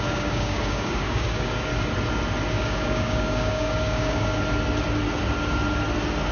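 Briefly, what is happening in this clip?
A 1400 kW pulverised coal and wood powder burner firing, with its blower fan running: a steady, loud rush of flame and air with a low hum and a thin steady whine, unchanged throughout.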